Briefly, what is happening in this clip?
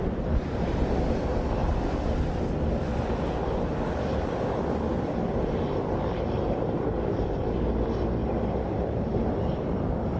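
Small twin-engine turboprop plane running steadily at takeoff power, a loud even sound with a low hum of engine tones that holds at the same level throughout.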